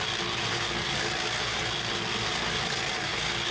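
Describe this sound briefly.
Small electric cement mixer running, its turning drum and gear drive making a steady mechanical rattle, while waxed dirt pours out of the tipped drum into a plastic bucket with a continuous rush.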